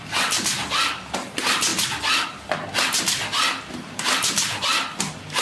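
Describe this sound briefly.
ZXTJ 600A automatic box corner-pasting machine running.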